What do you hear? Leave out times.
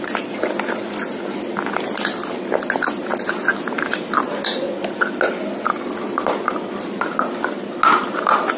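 Biting and chewing on a white slate pencil coated in red clay paste: a long run of sharp, brittle crunches.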